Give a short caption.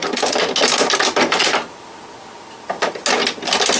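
Rapid clicking and clattering of small hard objects being moved around on a workbench, as in rummaging among tools while searching for the flux.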